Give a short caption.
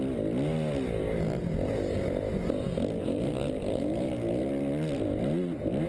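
Motocross bike engine revving hard and dropping back over and over.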